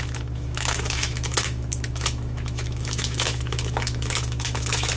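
Plastic snack wrapper crinkling in the hands in short, irregular bursts as the packet is handled and sweets are taken out.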